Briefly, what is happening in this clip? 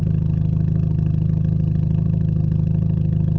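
Straight-piped Hyundai Genesis Coupe idling, its exhaust a steady low drone heard close to the tailpipes.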